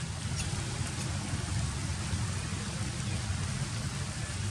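A steady low rumble of outdoor background noise, with a few faint sharp clicks in the first second.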